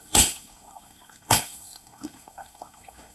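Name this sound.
knock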